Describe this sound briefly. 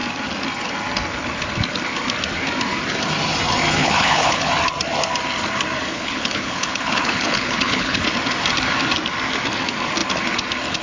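Small live-steam garden-railway locomotive running, heard from on board: a steady steam hiss with fast clicking from the engine and wheels on the track.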